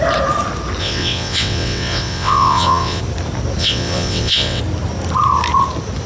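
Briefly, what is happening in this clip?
Close-up chewing of rice and small dried fish, with scattered sharp clicks of eating.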